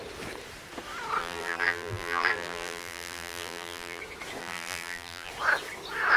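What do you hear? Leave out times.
Frogs croaking in a chorus of short calls.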